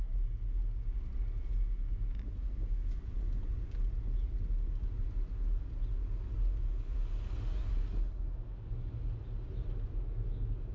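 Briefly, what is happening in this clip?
Steady low rumble of a bicycle ride heard through an action camera's microphone: wind buffeting the mic and tyres rolling on pavement.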